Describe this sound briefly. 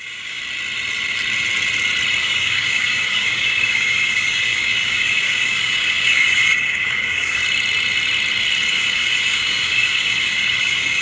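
Film projector running.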